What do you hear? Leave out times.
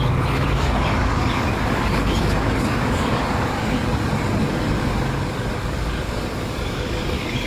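Road traffic: a steady hum of passing cars that slowly grows quieter, with a few faint bird chirps.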